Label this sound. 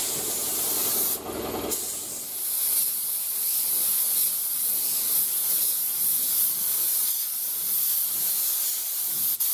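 spray gun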